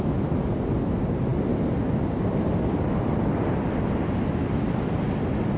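Heavy ocean surf breaking on a sand beach: a steady, deep wash of noise with no single wave standing out.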